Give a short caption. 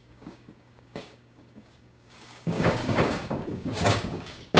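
A boot being dragged and knocked about on a hard laminate floor by a cat.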